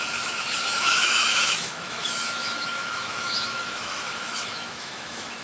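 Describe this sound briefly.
Electric motor of a radio-controlled truck whining steadily as the truck drives through wet mud.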